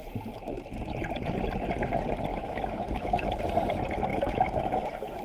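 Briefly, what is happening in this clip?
Scuba diver's exhaled bubbles gurgling from the regulator, heard underwater.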